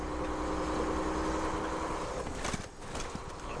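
Steady engine drone and road noise heard inside the cab of a diesel semi-truck tractor driving without a trailer. A steady hum stops a little after two seconds in, and a few brief knocks come just before three seconds.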